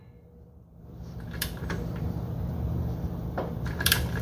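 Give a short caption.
TAPP primary clutch on a 2021 Polaris RZR Pro XP popping as its bolt is torqued to 86 foot-pounds.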